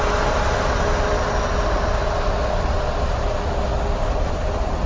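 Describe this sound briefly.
Scania 164L 580 V8 truck running along the highway with steady road and wind rumble.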